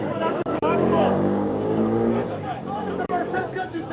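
Voices calling out across a football pitch. A vehicle engine hums steadily underneath from about half a second in until about two and a half seconds in.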